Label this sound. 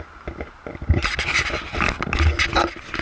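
footsteps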